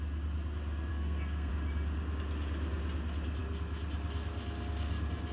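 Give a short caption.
Diesel engine of a DB V90 diesel-hydraulic shunting locomotive running with a loud, steady low drone, with a faint high tone here and there above it.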